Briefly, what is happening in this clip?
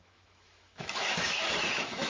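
A clear plastic advent calendar case holding tea lights and votives being turned over by hand.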